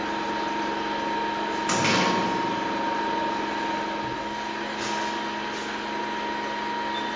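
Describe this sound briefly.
Steady machine hum with a constant tone.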